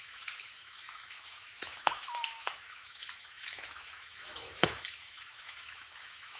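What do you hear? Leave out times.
Outdoor ambience with scattered sharp clicks and crackles.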